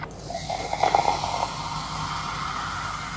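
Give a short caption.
Close-miked eating with the hands.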